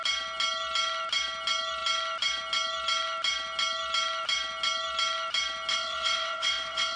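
Small hanging metal bell rung rapidly by a hand tugging the cord on its clapper, with quick, even strikes keeping a steady ring going.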